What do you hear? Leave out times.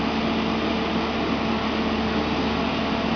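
A track renewal train's engine and hydraulic machinery run steadily with a constant hum and whine.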